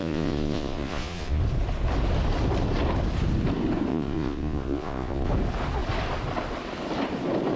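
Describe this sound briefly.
Wind buffeting the microphone during a snowboard run, with the snowboard's edge scraping and hissing over packed snow as it carves, the noise rising and falling in waves.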